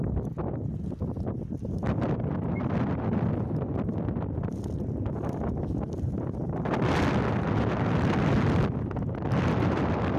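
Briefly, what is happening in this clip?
Footsteps swishing and crunching through long dry grass, with wind buffeting the microphone.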